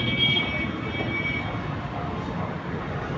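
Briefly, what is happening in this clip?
Steady street traffic rumble with indistinct voices in the background.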